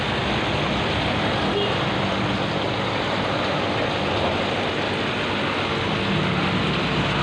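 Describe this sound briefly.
Steady rushing hiss of an aquarium's aeration and water flow: air bubbles streaming up through the tank.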